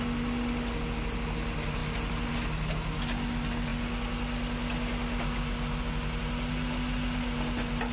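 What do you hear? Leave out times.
JCB backhoe loader's diesel engine running at a steady speed while it works the backhoe arm, digging soil and loading it into a tipper truck.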